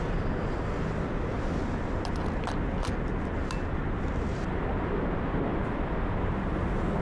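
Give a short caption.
Steady rushing roar of a waterfall, Upper Yosemite Fall, with a few sharp clicks of a camera lens being handled and fitted.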